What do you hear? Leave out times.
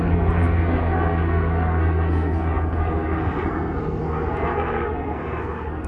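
Light helicopter flying overhead: a rapid, steady rotor beat over a low engine drone, slowly growing fainter as it moves away.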